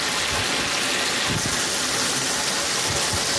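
Tomato, onion and chilli masala sizzling steadily in hot oil in a nonstick kadhai, with a few soft knocks, the loudest near the end as an egg is cracked into the pan.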